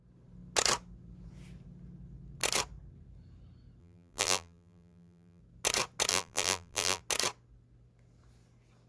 Sound effects > Objects / House appliances
ShutterClick-My6D
I Made this by recording the shutter click combined with the mirror action of a Canon 6D DSLR camera with my Samsung Galaxy phone.
Shutter, Camera, Click